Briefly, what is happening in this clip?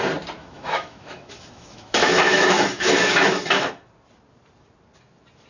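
Steel engine crane clattering and rattling as it is rolled on its castors across concrete and its boom brought down over an engine.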